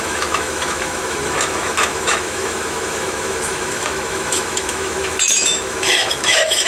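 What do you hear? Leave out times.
Hand file rasping in quick back-and-forth strokes on a freshly sand-cast aluminium part held in a vise, in two runs of strokes, over a steady hum.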